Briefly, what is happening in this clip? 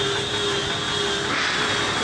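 A steady mechanical hum with a thin high whine, like a machine or fan running.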